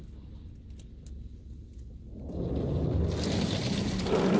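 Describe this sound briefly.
Automatic car wash heard from inside the car's cabin: water spray and wash brushes rushing over the body and glass in three surges, with two quieter lulls between them.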